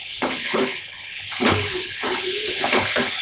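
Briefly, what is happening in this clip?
Wooden spatula scraping and knocking against a non-stick pan while crumbled mawa and paneer are stirred over the flame, over a steady faint sizzle from the cooking.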